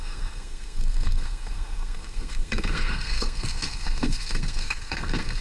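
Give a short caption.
Water lapping and splashing against a sit-on-top kayak's hull over a steady low rumble.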